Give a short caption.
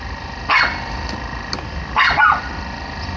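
Dog barking.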